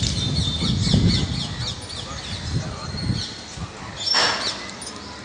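Birds chirping in quick, high calls, over close low rustling and rubbing noise that is loudest in the first second and a half, with a short rush of noise about four and a half seconds in.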